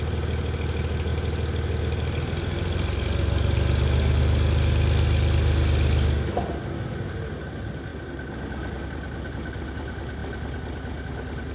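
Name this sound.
locomotive engine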